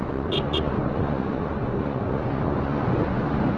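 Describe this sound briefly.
Steady wind buffeting the microphone and road noise from a moving motorcycle, loud and unbroken.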